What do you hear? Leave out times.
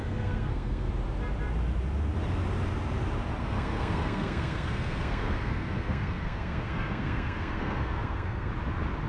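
Busy city traffic heard from a moving car: steady engine and tyre rumble.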